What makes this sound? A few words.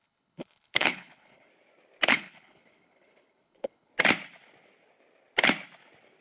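gunshot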